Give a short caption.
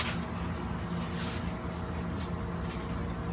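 Cabin noise inside a TRA Puyuma (TEMU2000) tilting electric multiple unit under way: a steady low rumble and hum.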